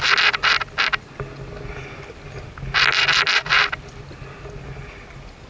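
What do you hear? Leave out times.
Kayak paddle strokes.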